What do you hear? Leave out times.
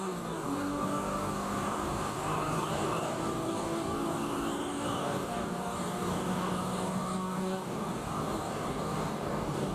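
BMW E36 M3 Evo's straight-six race engine at full throttle, heard from inside the cabin. It climbs in pitch through the gears and drops back at each upshift, with road and wind noise under it.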